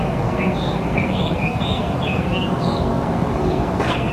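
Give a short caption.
S.M.C. Laguna KB36 ceiling fan running with a steady low hum and rush of air.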